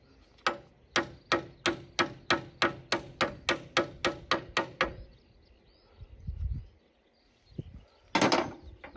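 Hammer blows on a steel pin being driven into a mini excavator's track frame: about fifteen quick, ringing metal-on-metal strikes, roughly three a second, stopping about five seconds in. A short loud clatter follows near the end.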